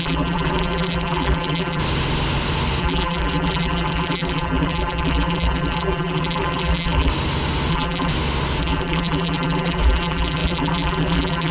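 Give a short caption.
Helicopter in flight: the steady, loud drone of its turbine engine and rotors, with a constant low hum and no change in pitch.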